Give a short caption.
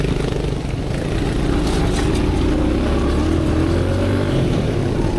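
Aveta Ranger Max Explorer cub-cross motorcycle engine running under way, its pitch rising and falling again and again as the throttle opens and closes.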